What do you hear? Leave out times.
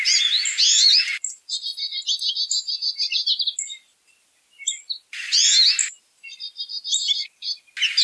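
American goldfinch calling.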